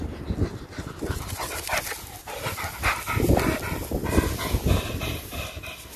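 Springer spaniel panting in quick, repeated breaths.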